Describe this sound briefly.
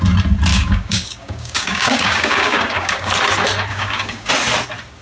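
Serrated tracing wheel rolled along kraft-paper pattern sheets, a low rumble with clicks.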